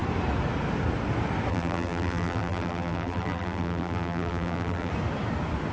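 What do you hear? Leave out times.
Steady city traffic noise from cars, taxis and buses driving along a busy multi-lane street, an even low hum of engines and tyres.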